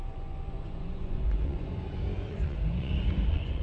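A car's engine and road noise heard from inside the cabin while driving in traffic: a steady low rumble.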